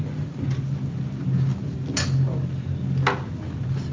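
Printed handouts being handled: a few short, sharp paper rustles, the loudest about two and three seconds in, over a steady low hum.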